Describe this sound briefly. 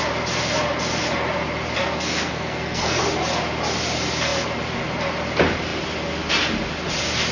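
Airless paint sprayer in use: the gun's spray hisses in short passes, starting and stopping many times over a steady low hum.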